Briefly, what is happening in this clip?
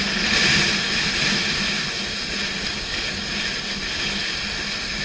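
BMW F 650 GS motorcycle riding on a gravel dirt road: the engine runs steadily under a continuous hiss of wind and tyres on gravel.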